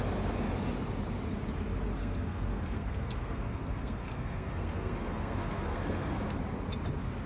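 Steady low rumble of road traffic, with a faint knock near the end.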